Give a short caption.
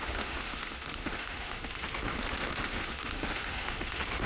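Mountain bike riding fast down a dirt singletrack: a steady rush of tyre and wind noise over a low rumble, broken by many quick clicks and clatters as the bike rattles over roots and rocks.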